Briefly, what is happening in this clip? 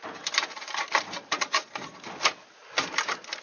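Thin steel panels of a folding Firebox Nano stove being unfolded, slid and clicked into place on a steel mesh table, with a gas burner insert and canister being fitted. Irregular metal clinks, scrapes and rubbing.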